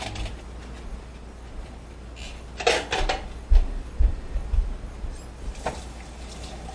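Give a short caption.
Kitchen clatter.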